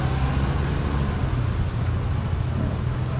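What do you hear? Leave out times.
Low, steady rumble of motor-vehicle engines, with motor scooters riding past.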